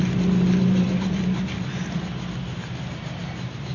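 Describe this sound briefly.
Coloured pencil scratching softly on paper as a coloring-book drawing is shaded in, over a faint steady low hum.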